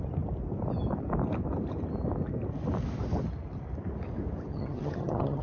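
Harbour waterside ambience: a steady low rumble with wind noise on the microphone, a few soft clicks, and two brief hissy swells.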